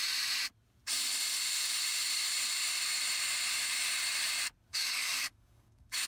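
Compressed air hissing loudly through the paddle-switch valves of an Air Lift dash control as the rear air springs are adjusted from the onboard air tank. There is a long steady hiss with a brief break about half a second in, then a few short spurts near the end as the switches are tapped.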